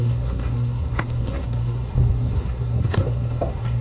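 Plastic housing of a Qolsys IQ alarm panel clicking onto its mounting bracket: a few light clicks and taps, the sharpest about three seconds in.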